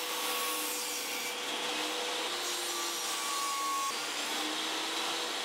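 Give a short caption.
Table saw running with a steady hum, its blade cutting spruce boards pushed through on a crosscut sled several times; the whine drops and recovers with each cut as the wood loads the blade.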